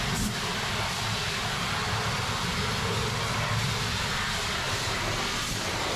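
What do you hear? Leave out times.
Water jet hissing and splashing down into the open manhole of a stainless bulk-liquid tanker, rinsing out the last of a thick product.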